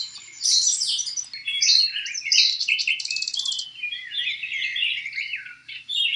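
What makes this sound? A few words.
songbirds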